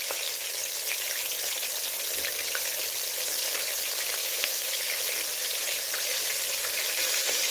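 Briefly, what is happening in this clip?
Flour-coated fish pieces deep-frying in hot ghee in a kadhai: a sizzle with fine crackles.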